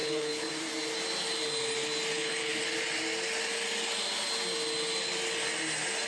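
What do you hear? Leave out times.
Bissell PowerForce Helix bagless upright vacuum with an 8-amp motor running on shag carpet, a steady motor whine over airflow noise.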